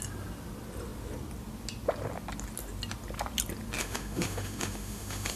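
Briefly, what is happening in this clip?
Close-miked drinking from a can: sips and swallows heard as scattered small wet mouth clicks and gulps, over a low steady hum.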